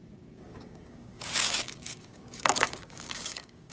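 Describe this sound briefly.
Crisp freeze-dried peach slices being handled: a single tick.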